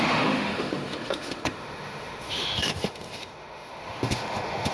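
Cardboard boxes and objects being shifted about and packed away: rustling and scraping, with several light knocks and clicks.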